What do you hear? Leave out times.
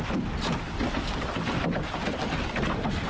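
Wind buffeting the microphone and water rushing and splashing along the hulls of an A-Class catamaran sailing at speed, with frequent small splashes of spray.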